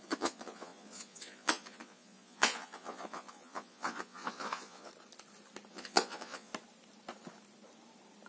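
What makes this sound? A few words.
plastic packaging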